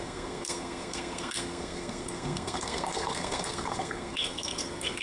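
Soju poured from a glass bottle into a plastic measuring cup, a thin trickling pour, with a few sharp clicks from the bottle and its cap being handled.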